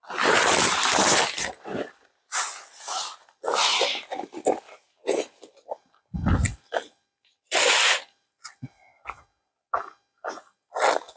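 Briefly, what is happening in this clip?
Polyester tent groundsheet rustling and flapping in bursts as it is shaken out and spread flat, with short crunching footsteps on gravel between.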